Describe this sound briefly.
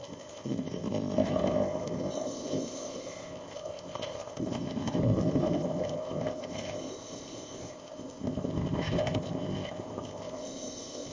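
Scuba diver breathing through a regulator underwater: the low bubbling rush of each exhale alternates with the hiss of air drawn through the regulator, about four breaths in a slow, even cycle.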